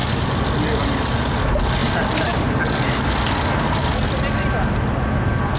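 Outdoor city-street ambience: a steady rumble of traffic and wind, with faint indistinct voices and a few light clicks.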